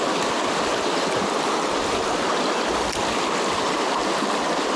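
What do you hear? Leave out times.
Shallow, rocky mountain creek rushing steadily over stones and riffles.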